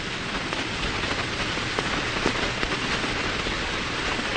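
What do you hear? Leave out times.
Steady hiss and faint crackle of an early sound film's soundtrack.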